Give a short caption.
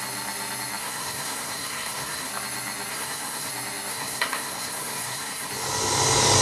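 KitchenAid Artisan stand mixer running steadily, its motor humming as it mixes flour, oil and warm water into dough.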